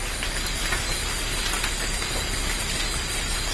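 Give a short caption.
Steady high-pitched chorus of night insects.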